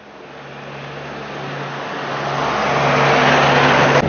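A rushing noise over a low steady hum, growing steadily louder throughout.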